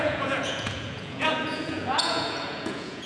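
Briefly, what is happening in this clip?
Basketball game sounds in a large gymnasium: players' voices calling out and echoing, with a basketball bouncing on the hardwood floor.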